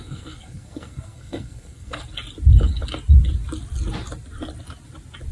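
Close-miked chewing of a mouthful of fried chicken: faint scattered mouth clicks, with two short dull low thumps about halfway through.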